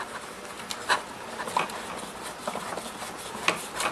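A screwdriver turning a screw into a chainsaw's handle bracket: faint, scattered clicks and light scraping of the tool tip and screw, about half a dozen small ticks.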